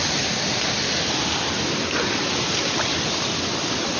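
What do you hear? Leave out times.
Steady rush of running water.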